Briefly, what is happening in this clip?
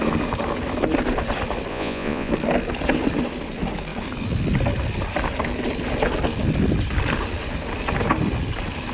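Mountain bike descending a loose, gravelly dirt trail: tyres crunching over fine gravel while the bike clatters and rattles irregularly over bumps, over a constant low rumble.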